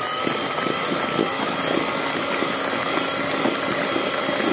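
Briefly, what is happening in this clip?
Electric hand mixer starting up.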